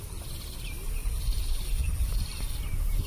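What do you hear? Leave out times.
Outdoor ambience: wind rumbling low on the microphone.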